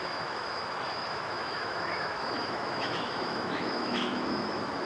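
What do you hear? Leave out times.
Outdoor ambience: a steady, high-pitched insect drone over a constant hiss, with short chirps scattered through.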